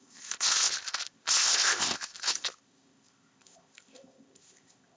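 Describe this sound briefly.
Shiny foil wrapper of a trading card pack being torn open.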